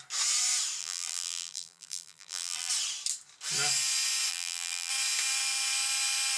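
Small cordless screwdriver driving a screw into a plastic model part: three short bursts, then one long steady run with a constant whine from about three and a half seconds in.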